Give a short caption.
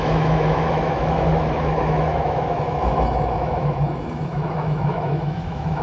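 Jakarta MRT electric train moving alongside the platform.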